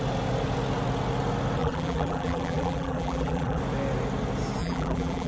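Mercedes-AMG GT C's 4.0-litre twin-turbo V8 idling steadily, heard with the hood open.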